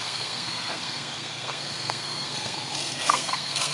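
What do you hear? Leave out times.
Outdoor woodland ambience: a steady high whine, broken briefly now and then.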